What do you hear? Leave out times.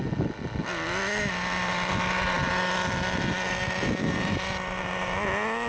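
Small two-stroke glow-fuel (nitro) engine of a Redcat Racing RC buggy running at high revs with a buzzing tone.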